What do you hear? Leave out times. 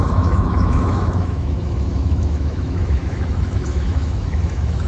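Shallow water washing and trickling over shoreline rocks and pebbles, under a steady low rumble.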